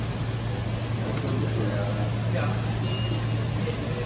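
Restaurant room tone: a steady low hum with faint murmuring voices in the background and a few light clicks.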